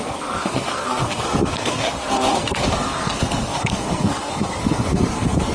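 Horse's hooves beating on an arena surface at canter: an uneven run of dull thuds with a few sharper clicks.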